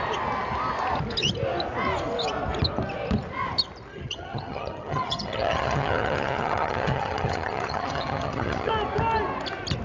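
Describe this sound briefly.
Live basketball game sound on a hardwood court: a ball bouncing, shoes squeaking in many short chirps, and scattered voices of players and a small crowd.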